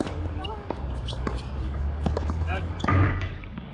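Tennis ball bounced on a hard court before a serve, a series of sharp clicks, then a louder burst about three seconds in as the serve is struck.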